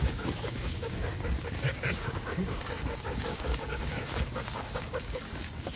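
Border collie panting while working a flock of sheep, with soft irregular scuffing of the sheep moving over the dirt and straw.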